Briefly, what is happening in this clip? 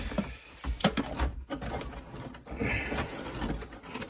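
Light rustling, scattered clicks and a few soft knocks as insulated wires are pushed and handled inside a steel breaker panel.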